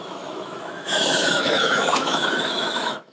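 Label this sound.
propane torch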